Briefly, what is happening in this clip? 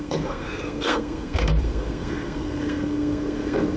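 A few knocks and clunks as shell-core mould parts are handled and set down on a workbench.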